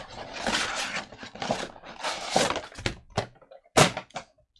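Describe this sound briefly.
Hands handling an opened cardboard trading card box and its foil card packs on a tabletop.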